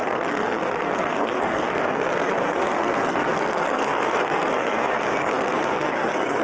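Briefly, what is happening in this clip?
Wind noise from the airflow rushing over the microphone of a hang glider in flight: a loud, steady rush.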